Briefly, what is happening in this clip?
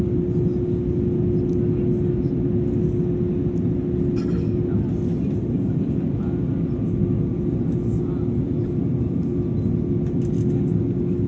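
Steady low drone of an airliner cabin on its landing approach: engine and airflow noise with a steady hum-like tone held through it.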